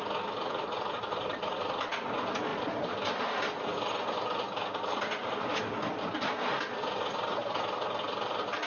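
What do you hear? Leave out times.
Motor of a small wheeled firewood splitting machine running steadily as logs are split against its wedge, with a few short knocks of wood.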